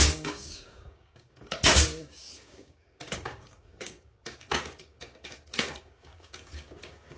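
Pneumatic 18-gauge brad nailer firing two finish nails into quarter-round molding: two sharp shots about a second and a half apart, followed by several lighter clicks.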